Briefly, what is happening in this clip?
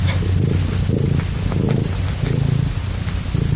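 Mother cat in labor purring faintly, a low purr that swells and fades with her breaths.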